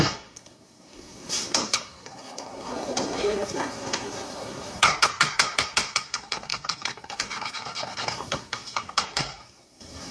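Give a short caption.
Kitchen clatter: pans and metal utensils knocking and clinking, with rummaging through a utensil drawer.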